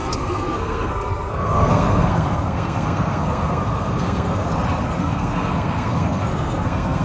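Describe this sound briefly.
Propane torch lit with a sharp pop.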